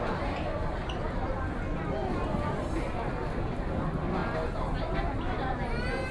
In the second floor of the station, In the restaurant inside and outside the restaurant entrance, Binaural recordings, Zoom H4n+ Soundman OKM II
Zhongzheng District, Taipei City, Taiwan, 31 December 2013